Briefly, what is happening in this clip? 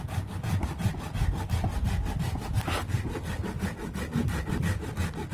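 Hand pruning saw cutting through a live stem of a Wrightia (mok) bonsai stock, in fast, even back-and-forth strokes that keep a steady rhythm.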